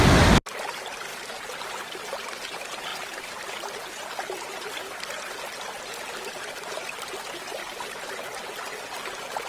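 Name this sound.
waterfall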